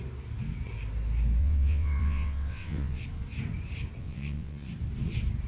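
Fingers rolling and squeezing white stuffing around a thin metal wire: a soft, irregular scratchy rubbing, with a low rumble of handling that swells about one and a half seconds in.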